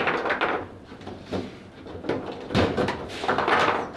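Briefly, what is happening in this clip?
Table football (foosball) in play: the ball struck by the plastic figures and the rods worked by the players, giving a run of irregular sharp knocks and clacks with a few louder hits.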